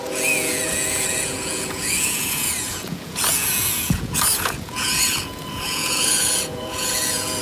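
Axial SCX24 mini RC crawler's small electric motor and geartrain whirring in several short runs with brief pauses between, plus a few clicks.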